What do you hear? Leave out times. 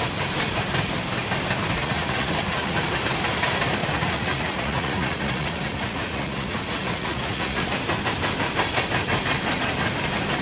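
Empty coal gondola cars of a long freight train rolling past, their wheels clicking steadily and rapidly over the rail joints over a constant rumble.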